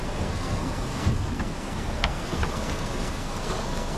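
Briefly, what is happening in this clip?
Wind buffeting the microphone over the rush of sea surf.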